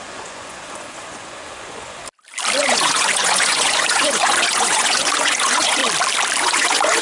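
Shallow snowmelt stream trickling and gurgling over stones and algae, heard close up. It starts suddenly about two seconds in, after a faint steady hiss, and cuts off just before the end.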